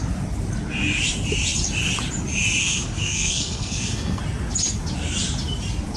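Birds chirping and calling in the trees: scattered short calls, with a quick run of about half a dozen in the middle, over a steady low background rumble.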